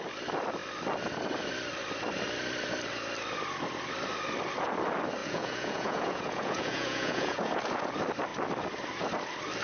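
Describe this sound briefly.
Honda CBR929RR Fireblade's inline-four engine running as the sport bike is ridden, its pitch rising and falling with the throttle throughout.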